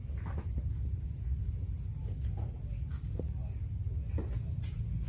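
Steady high-pitched trilling of an insect, over a low background rumble, with a few faint scattered taps and rustles.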